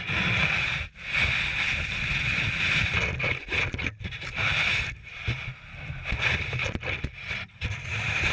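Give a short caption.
Snow shovel scooping and pushing deep snow, heard through a camera mounted on the shovel itself: a constant low rumble of handling noise and wind on the microphone.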